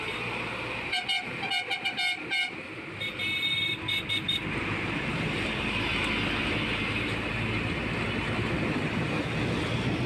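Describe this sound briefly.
Vehicle horns honking in traffic.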